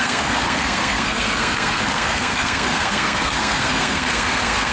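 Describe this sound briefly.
Steady rain falling: an even, unbroken hiss.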